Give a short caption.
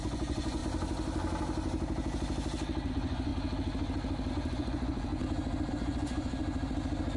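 Large circular saw blade on an engine-driven homemade sawbench ripping lengthwise through an acacia log, over the steady running of the engine that drives it.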